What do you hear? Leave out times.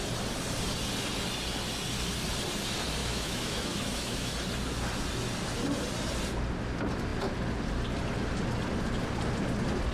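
Steady rush of water circulating and splashing in live-fish tanks, over a low pump hum.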